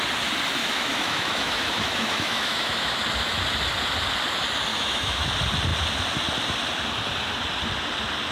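Steady rush of a shallow stream running over bare rock slabs and spilling down a small rock waterfall at low flow.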